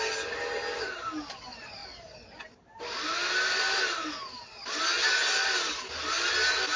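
Benchtop table saw's motor winding down in pitch to a near stop, then started again about three seconds in and running, its whine rising and sagging in pitch over a noisy hiss as wood is fed through the blade.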